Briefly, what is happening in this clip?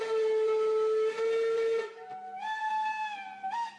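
Steam locomotive whistle blowing.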